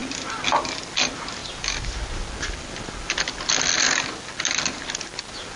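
Ratchet wrench clicking, a few single clicks and then quick runs of clicks about three and a half to five seconds in, as a rusted spark plug that has begun to turn is worked out of a 1924 Fordson Model F's cylinder head.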